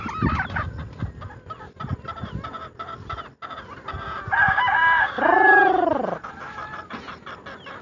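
A gamecock rooster crows once about halfway through, a single long call of about two seconds. Chickens cluck around it.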